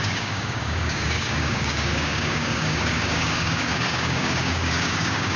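Steady street traffic noise: a motor vehicle's low engine hum with road hiss, growing a little louder.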